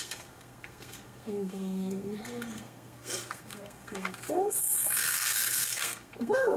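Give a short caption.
Paper craft handling at a desk.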